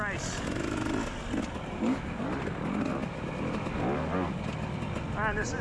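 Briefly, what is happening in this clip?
2017 KTM 250 EXC two-stroke dirt bike engine running hard under load on a dirt and sand race track.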